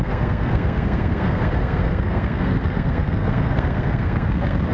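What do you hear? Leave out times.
Steady, unchanging rush of an MD600N helicopter in flight, its turbine engine and rotor noise mixed with wind buffeting on the microphone, heaviest in the low end.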